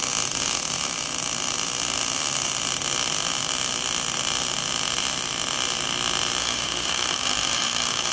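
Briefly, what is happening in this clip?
Electric arc welding on steel.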